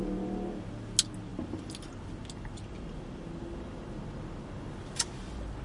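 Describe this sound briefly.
Low, steady rumble of a car, heard from inside the cabin, while a thick milkshake is sipped through a straw, with a few faint sharp clicks.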